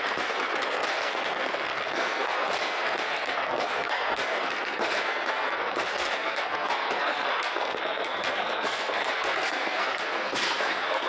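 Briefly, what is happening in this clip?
Many New Year's fireworks and firecrackers going off at once: a dense, unbroken crackle of bangs.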